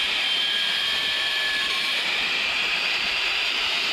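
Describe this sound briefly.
Corded Porter-Cable angle grinder with a cutoff wheel cutting through the steel points of a push mower's blade adapter.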